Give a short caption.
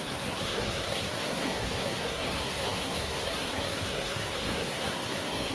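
Waterfall pouring steadily: an even, continuous rush of falling water with no change in level.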